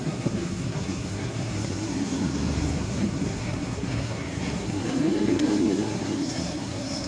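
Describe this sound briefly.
Six-car ER9M electric multiple unit pulling into the platform.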